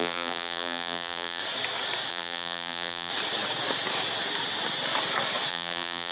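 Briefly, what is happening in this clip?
Steady, high-pitched chorus of insects, most likely cicadas.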